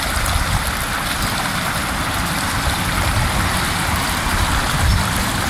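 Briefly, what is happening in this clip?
Dolphin robotic pool cleaner working underwater, its pump outlet jetting water up through the surface in a steady splashing gush. A few low bumps break in.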